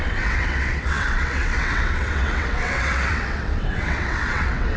India, Mumbai, jyotiba Phule Market, Crawford meat market, crows, meat